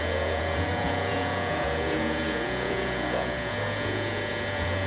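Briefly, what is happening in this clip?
Electric pressure washer running with a surface cleaner spraying across deck boards: a steady motor hum over constant water spray noise.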